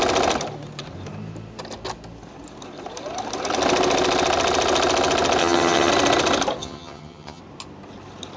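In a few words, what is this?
sewing machine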